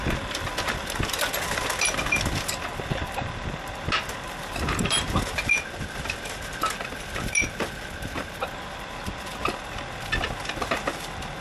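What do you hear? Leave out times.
Forklift engine running while the steel track of a John Deere 450G crawler dozer clanks irregularly as it is dragged by a chain back up onto the machine.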